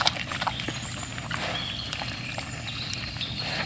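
Wild boar herd feeding: a run of scattered crunches, clicks and snaps from rooting, chewing and trampling.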